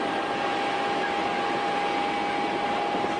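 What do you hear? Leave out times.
Hankyu Kyo-train electric train running at steady speed, heard from inside the train.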